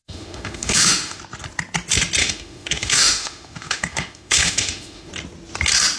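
A series of sharp clicks at uneven spacing, the strongest roughly a second apart, with fainter ones in between.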